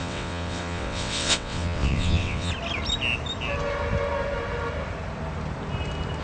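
Outdoor ambience over a steady low hum: a sharp click, then a few low thuds and splashes from hands working in shallow muddy water about one and a half seconds in, some high chirps, and a held horn-like tone about three and a half seconds in.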